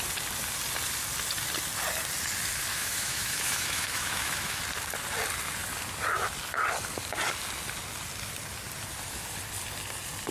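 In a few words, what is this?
frying pan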